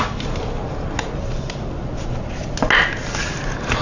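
Trading cards being handled and slid against each other and against plastic sleeves: a soft rustle at the start and a sharp click about three seconds in.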